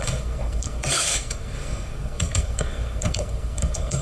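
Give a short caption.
Typing on a computer keyboard: irregular keystroke clicks.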